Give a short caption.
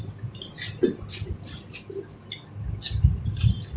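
Eating rice and curry by hand: fingers squishing and mixing the wet food on a plate, with chewing and scattered small clicks.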